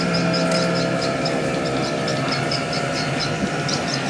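Yamaha 250 hp four-stroke V6 outboard engine idling, a steady hum that settles in pitch early on, with a quick high ticking about five times a second.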